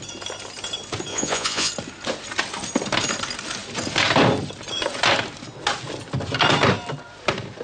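Repeated knocking, thuds and crashes, like a wall being banged on and broken into, in a search of the walls for a hidden cache. The heaviest blows fall about halfway through and again a couple of seconds later.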